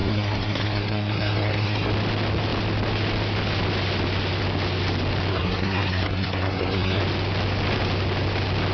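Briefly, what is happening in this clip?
Street-legal USAC sprint car's V8, with eight open intake stacks, running steadily at cruising speed under heavy wind buffeting on the microphone.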